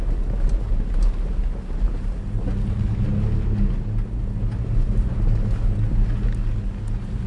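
Off-road truck on mud-terrain tyres driving along a dirt trail: a steady, low engine rumble with tyre and road noise, and a few faint ticks of gravel.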